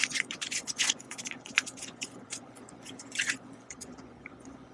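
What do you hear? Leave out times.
Cup noodle being opened.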